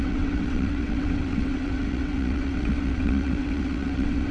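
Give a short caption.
The twin Pratt & Whitney PT6A turboprop engines and propellers of a Piper PA-31T Cheyenne II are running at taxi power, heard inside the cockpit. They make a steady drone with one constant hum over a low rumble.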